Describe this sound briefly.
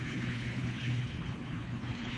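Cessna 208 Caravan's Pratt & Whitney PT6A turboprop running as the aircraft taxis past on grass.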